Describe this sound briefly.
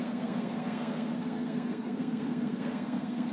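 Steady machine hum with a strong low drone, unchanging throughout.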